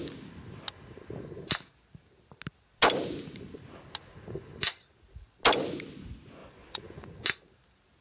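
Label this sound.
rifle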